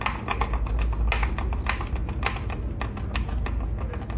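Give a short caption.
Irregular light clicks and ticks of a Phillips screwdriver turning screws into the plastic casing of a Huawei B612 router.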